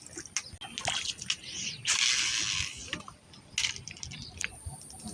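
Spinning fishing reel and rod in use: scattered light clicks, a hiss of about a second as a cast sends line off the spool, then a sharp click, the loudest sound, and a lighter one after it as the reel is worked.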